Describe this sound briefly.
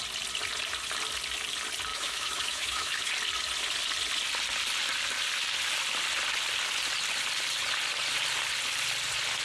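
Pieces of snakehead fish deep-frying in hot oil in a wok: a steady, dense sizzle of bubbling oil.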